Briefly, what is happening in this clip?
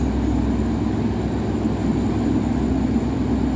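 WDG-4G diesel locomotive hauling a goods train, its engine running steadily as it approaches slowly on the adjacent track.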